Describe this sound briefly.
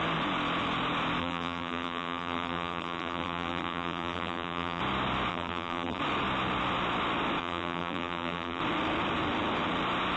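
Onboard motorcycle running along a road, its engine note sinking slowly and climbing again a few times as the rider eases off and gets back on the throttle, under loud, steady wind rush on the microphone.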